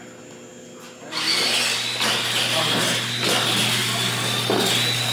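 Radio-controlled monster trucks launching about a second in and racing: a steady high whine from their motors and drivetrains, with several sharp knocks from the trucks.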